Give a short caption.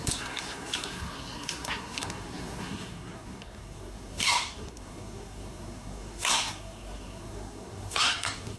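Hands squishing thick slime.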